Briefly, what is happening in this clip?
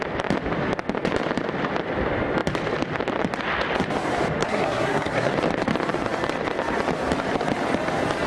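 Fireworks display with many aerial shells and crackling stars going off at once: a dense, unbroken stream of bangs, pops and crackles.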